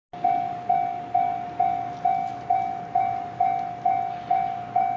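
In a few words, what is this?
crossing bell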